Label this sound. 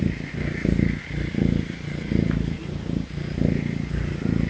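cat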